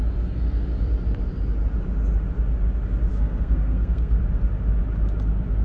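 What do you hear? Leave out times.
A car driving steadily in city traffic: an even, low rumble of tyres on the road and the engine, heard from inside the cabin, with a few faint ticks.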